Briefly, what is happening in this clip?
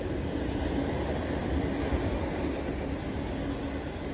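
Union Pacific manifest freight train's autorack cars rolling past at speed: a continuous heavy rumble of wheels on rail, with a steady low hum running under it.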